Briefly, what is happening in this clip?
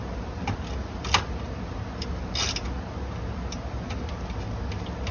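A few sharp clicks and light clinks of parts and screws being handled while a cassette deck is reassembled.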